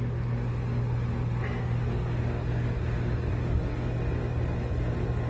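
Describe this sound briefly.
A steady low machine hum holding one pitch.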